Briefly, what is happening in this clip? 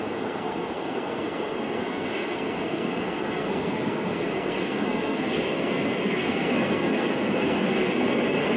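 Victoria line 2009 Stock tube train approaching through the tunnel and running into the platform.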